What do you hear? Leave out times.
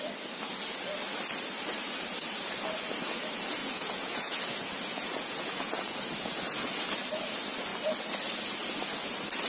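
Insects chirring in a steady, high-pitched chorus, with a few faint footstep crunches on dry ground and leaves scattered through it.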